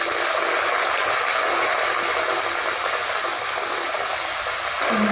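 Unnakaya, plantain dumplings stuffed with scrambled egg, sizzling steadily as they deep-fry in hot oil in an iron kadai. The oil was heated first, so the food bubbles hard as soon as it goes in. The sizzle swells again about five seconds in.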